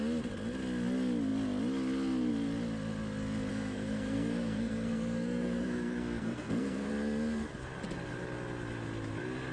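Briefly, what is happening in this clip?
Two-stroke engine of a 2019 Husqvarna TE 300i enduro bike under way on a trail, heard from the handlebars.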